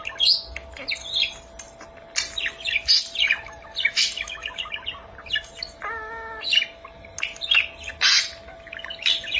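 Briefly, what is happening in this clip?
Budgerigar chattering: a fast, continuous run of short chirps and warbles.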